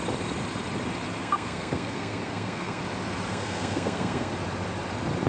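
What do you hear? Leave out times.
Road noise heard from inside a moving vehicle's cab: a steady engine and tyre hum.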